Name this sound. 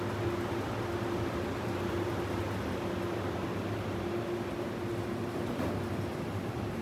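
car wash dryer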